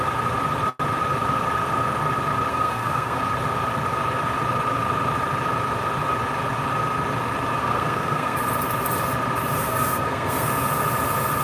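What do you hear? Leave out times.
Airbrush compressor running steadily with a hum and a high tone, while the airbrush hisses air in spurts.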